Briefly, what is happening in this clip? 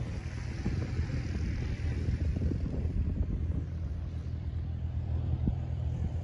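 Steady low rumble of an engine running, with a few faint knocks.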